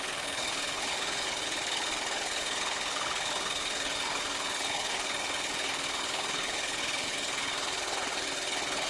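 Baileigh MH-19 power hammer running with a planishing die in its sprung leaf-spring mode, rapidly and steadily hammering a sheet-steel panel as it is shaped.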